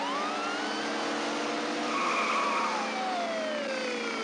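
Police car siren wailing: it rises quickly, slides slowly down and starts rising again near the end, over a car engine running hard. There is a short tyre squeal about halfway through.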